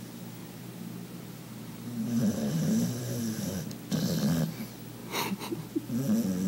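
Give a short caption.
A sleeping brindle pit bull puppy snoring, with a pitched snore on most breaths and short pauses between them.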